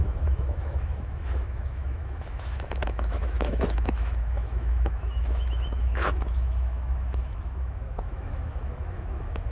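Footsteps on a dirt trail, a few scattered scuffs and crunches, over a steady low rumble of distant road traffic.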